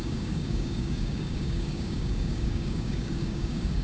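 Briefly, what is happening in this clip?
Steady low rumble of an Airbus A320-200's engines and airframe heard from inside the cabin while the jet taxis.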